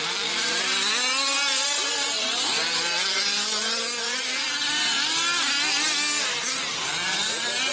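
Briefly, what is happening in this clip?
A pack of 5th-scale RC off-road trucks' small two-stroke gasoline engines racing, their overlapping buzzing pitches rising and falling as the throttles open and close.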